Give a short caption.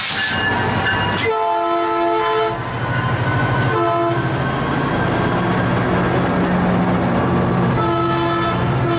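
Metrolink MP36PH-3C diesel locomotive pulling out of the station with its engine running, sounding its horn in several blasts.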